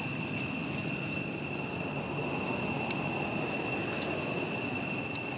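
A steady, high-pitched insect drone that holds level throughout, over a low, even rumbling noise.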